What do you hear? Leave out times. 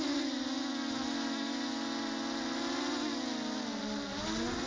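Brushless motors and propellers of a 250-class FPV racing quadcopter whining in flight.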